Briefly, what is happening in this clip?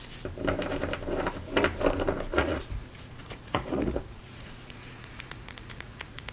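A stack of thin paper cards being handled and shuffled.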